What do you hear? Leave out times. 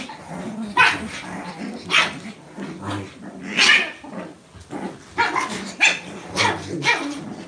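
Lhasa Apso dogs play-fighting, giving short, irregular barks.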